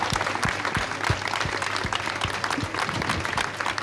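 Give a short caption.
Applause: many people clapping steadily, fairly faint, in response to a prize being announced.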